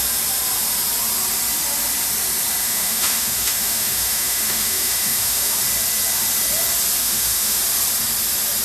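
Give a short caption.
MultiCam MG series CNC router running, with a steady airy hiss and a thin high whine from the spindle and dust-collection air.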